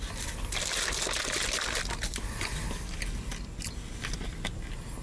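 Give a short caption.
Handling of a small plastic orange juice bottle.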